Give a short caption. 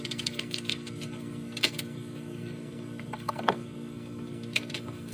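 Scattered sharp metallic clicks and taps of steel greenhouse pipes and clamp fittings being handled and fitted, over a steady hum with a faint high tone.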